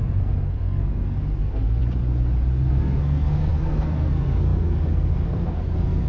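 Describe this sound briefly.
Vehicle driving slowly on a rough dirt trail: a steady low engine and tyre rumble, with some wind on the microphone.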